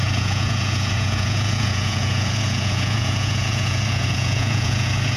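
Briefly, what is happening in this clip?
Case IH combine running steadily while harvesting soybeans: its diesel engine working under load together with the threshing machinery, a steady low hum with no change in speed.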